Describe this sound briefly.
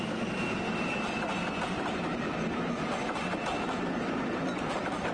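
Deltic diesel locomotive passing at speed with a train of coaches.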